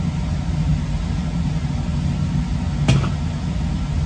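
Steady low hum of background room noise, with a single sharp knock about three seconds in.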